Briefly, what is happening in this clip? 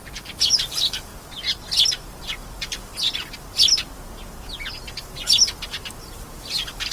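Domestic canary singing.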